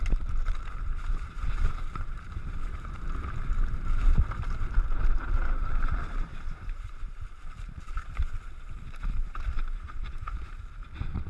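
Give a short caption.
Mountain bike riding fast down a rough dirt trail: wind buffeting the microphone with a low rumble, frequent knocks and rattles as the bike clatters over rocks and roots, and a steady high whir underneath.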